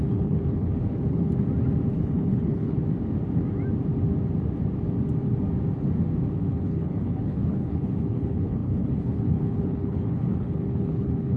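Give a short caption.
Airbus A319 cabin noise on approach, heard inside the cabin over the wing: a steady low rush of engines and airflow.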